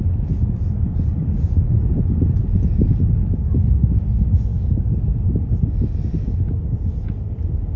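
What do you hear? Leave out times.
Steady low rumble of a car being driven: road and engine noise, with faint light ticks above it.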